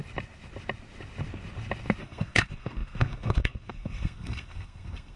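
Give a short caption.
Horse walking on beach sand, heard from the saddle.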